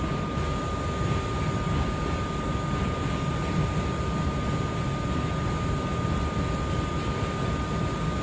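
Inside a moving R179 subway car: the steady rumble of the train running on the rails, with a steady high whine above it.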